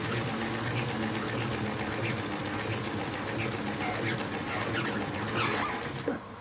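Plastic salad spinner whirring steadily as it is turned by the knob on its lid, spinning the water off washed greens. The whirring stops about six seconds in, followed by a few light clicks.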